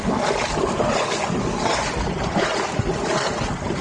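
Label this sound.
wading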